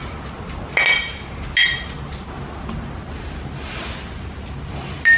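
Metal spoon clinking against glass three times as fruit is spooned into a glass tumbler. Each clink rings briefly, and the first is doubled.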